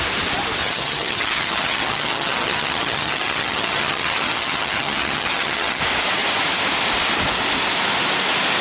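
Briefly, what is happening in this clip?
Sea waves washing and breaking on the shore, a steady rush of surf, with wind buffeting the microphone in a low rumble.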